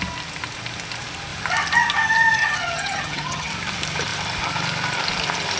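A rooster crows once about a second in, a pitched call lasting over a second, over the steady sizzle of vegetables frying in a wok.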